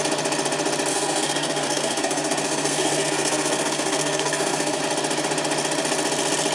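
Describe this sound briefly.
Super 8 film projector running during the film's transfer: a steady mechanical whirr and rattle from its motor and film transport, unchanged throughout.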